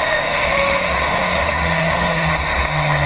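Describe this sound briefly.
Competition car's engine heard from inside the cockpit, running hard. The revs climb and drop again and again as the car accelerates, lifts and changes gear.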